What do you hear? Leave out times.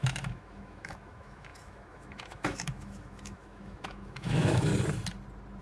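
Hands handling the plastic DX Ixa Belt toy: scattered clicks and rattles of its parts.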